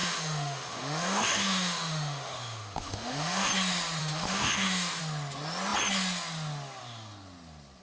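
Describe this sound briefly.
Turbocharged 1.3-litre four-cylinder engine of a Perodua Myvi being blipped at standstill.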